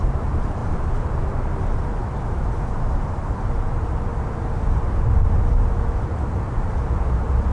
Montreal: Falaise Saint-Jacques (Turcot Int.) - Falaise Saint-Jacques (Turcot Int.)
equipment used: Korg Mr 1000
The Falaise is a patch of green hill that runs along the boundary of NDG. It has been played on for years by residents. Once construction of the remodeled Turcot Int. is complete, access to this green space will be severly or totally comprimised. As it happens, I was able to record a father with his two kids scalling the hill, if you listen closely you can hear the man say that he used to play there 30 years ago.